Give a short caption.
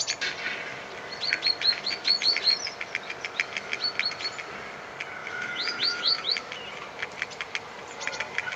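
Small songbirds chirping faintly, in quick runs of short, high, falling notes that repeat with short pauses between them.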